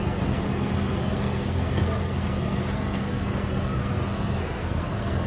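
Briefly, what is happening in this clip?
Mobile crane's diesel engine running steadily, a low even drone while it holds a manufactured home section on its hook.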